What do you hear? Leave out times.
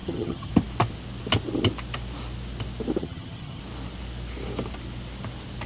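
Elderly domestic cat purring in soft pulses.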